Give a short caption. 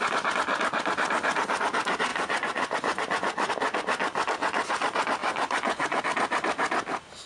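Small dog, a Chihuahua, digging and pawing fast at a fabric cushion bed: a rapid rasping scratch in three long bouts with short quiet pauses between them.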